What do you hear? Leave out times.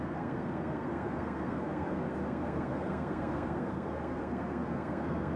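Steady cabin noise of a jet airliner in flight: engine and airflow noise with a low steady hum underneath.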